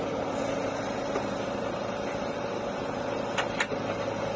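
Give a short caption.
JCB 3DX backhoe loader's diesel engine running steadily under hydraulic load while the backhoe digs and dumps soil. Scattered short knocks and clanks from the working arm and bucket.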